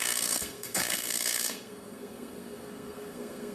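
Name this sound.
welding arc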